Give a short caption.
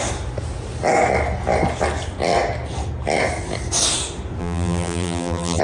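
Boxer dog chewing and squeezing a pink rubber pig toy: a dozen or so short bursts of noise, coming and going irregularly.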